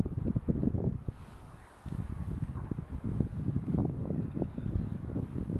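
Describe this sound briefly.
Wind buffeting the microphone: a loud, irregular low rumble that swells and fades in gusts.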